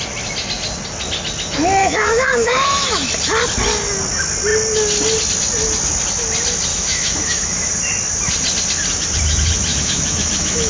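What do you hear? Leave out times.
Steady high-pitched insect chorus at dusk.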